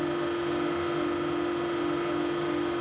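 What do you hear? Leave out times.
Machine tool running with a steady loud hum.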